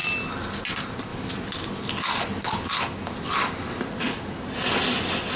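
A person chewing crunchy food: faint, scattered crunches and clicks, a few sharper than the rest, with a soft hiss near the end.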